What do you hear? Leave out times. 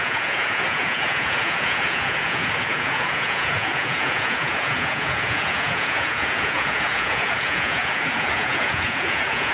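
Heavy tropical downpour: a loud, steady, dense hiss of rain pelting a flooded street, with vehicles now and then churning through the floodwater.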